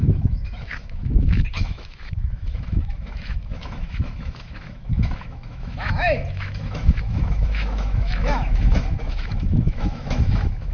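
A pair of oxen pulling a loaded bullock cart on a dirt track: irregular hoof steps and the cart's knocking and rattling, with a man's short calls to the bullocks around the middle.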